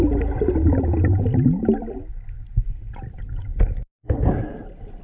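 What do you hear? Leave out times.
Muffled underwater sound picked up by a camera below the surface: water surging and gurgling, with scattered clicks and crackles.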